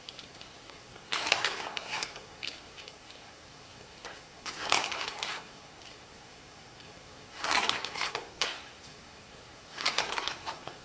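Shredded mozzarella being handled by the handful for topping a pizza: four short bursts of crinkling, about three seconds apart, as each handful is taken up and scattered.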